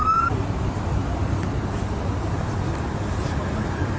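A siren's wail sweeps upward and cuts off about half a second in, followed by a steady low rumble of vehicle and street noise.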